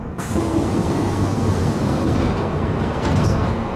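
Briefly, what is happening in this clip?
Interior running sound of a Nagoya Municipal Subway 3000 series chopper-controlled train.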